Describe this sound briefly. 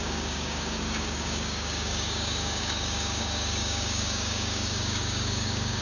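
Rockcreter C70-A shotcrete machine running steadily with a low mechanical hum, its note shifting briefly a couple of times.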